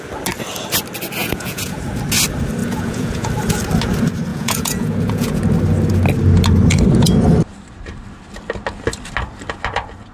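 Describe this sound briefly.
Handling noise from gloved hands unplugging a lambda (oxygen) sensor's plastic wiring connector and working it through a grommet hole in a car's floor pan: scattered sharp clicks and rubbing.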